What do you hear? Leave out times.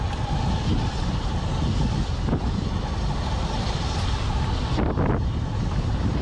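Sur-Ron electric dirt bike riding up a rough gravel track.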